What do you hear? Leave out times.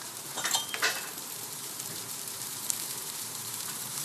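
Bungeoppang batter sizzling in hot fish-shaped bread molds, a steady hiss.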